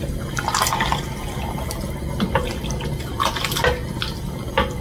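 A wooden spoon stirring chickpeas and vegetables in liquid in a stainless steel stockpot: faint wet sloshing with scattered light knocks of the spoon against the pot, the sharpest a little under four seconds in.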